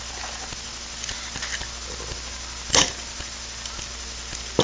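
A sharp plastic click about halfway through as a part of a Transformers Warrior Class Bumblebee toy figure is moved, then a fainter click near the end, with light handling rustles over a steady low hum.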